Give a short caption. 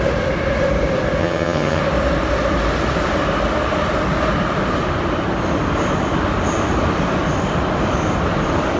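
Inside an 81-717/714 'Nomernoy' metro car pulling away from a station.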